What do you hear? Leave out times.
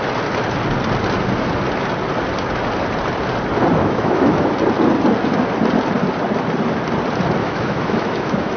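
Steady rain heard from indoors.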